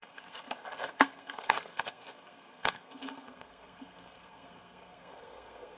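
Hands handling dry, brittle-shelled sweet tamarind pods on a tabletop, making a string of light clicks and scratches. These stop about three seconds in, leaving faint room tone with a low hum.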